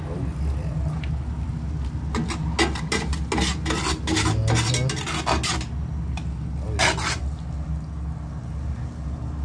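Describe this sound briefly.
A spatula scraping and stirring an egg-and-sausage scramble in a cast-iron skillet, in many short, irregular strokes over a steady low hum.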